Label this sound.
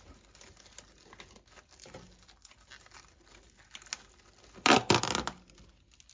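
cling film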